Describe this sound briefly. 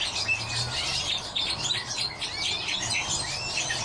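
Caged finches, among them a European goldfinch, singing: a dense, unbroken run of rapid high twittering chirps and trills.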